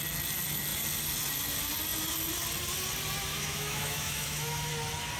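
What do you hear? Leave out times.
Zip-line trolley running along a steel cable.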